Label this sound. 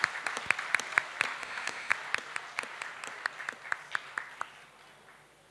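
applause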